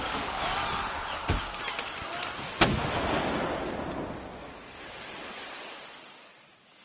Pirat-battle
Compilation of sounds as a navy battle on a pirate ship
fight, battle, pirate, navy-battle, cannon, ship